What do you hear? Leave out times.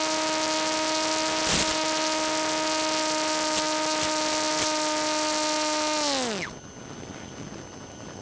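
Electric motor and pusher propeller of a Bixler RC plane whining at a steady pitch at constant throttle, with repeated bursts of crackle.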